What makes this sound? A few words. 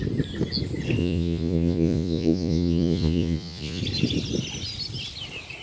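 bird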